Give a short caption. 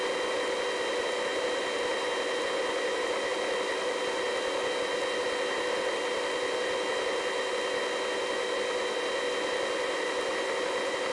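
Turbine helicopter in a low hover: a steady engine and rotor drone with a constant whine, unchanging throughout.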